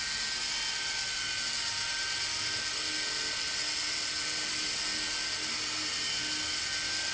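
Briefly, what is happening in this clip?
E-Sky Honey Bee fixed-pitch electric RC helicopter spooling up and lifting off.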